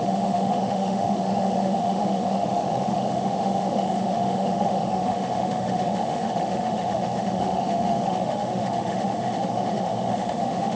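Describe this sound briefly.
Freightliner truck's engine running steadily, heard from inside the cab as an even drone that holds the same pitch throughout.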